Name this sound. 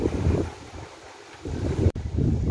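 wind noise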